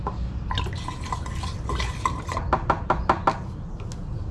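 Techron fuel-system cleaner glugging out of an upturned plastic bottle into a zero-turn mower's fuel tank, followed about halfway through by a quick run of light clicks as the bottle is handled.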